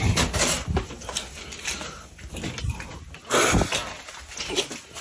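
A man laughing briefly, then rustling handling noise and a single sharp thump about three and a half seconds in.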